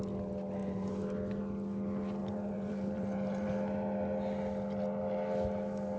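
A boat motor running with a steady hum that holds one pitch throughout.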